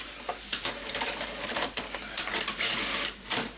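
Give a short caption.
HP Photosmart C4485 all-in-one printer mechanism working.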